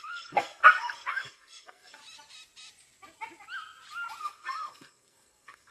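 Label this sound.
dog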